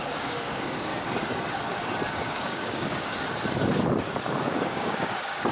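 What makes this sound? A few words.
steam train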